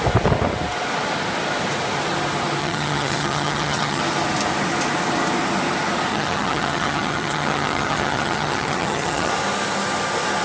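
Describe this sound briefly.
Twin-screw extruder line running: a steady industrial machine drone with faint steady hum tones.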